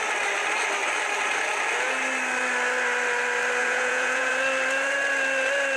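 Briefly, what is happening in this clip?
Blendtec home blender motor running at full speed (speed 10), grinding a jar of food into a thick purée, with the audio played backwards. A loud, steady motor whine.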